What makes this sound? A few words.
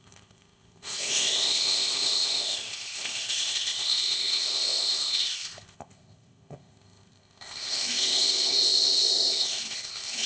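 gear motor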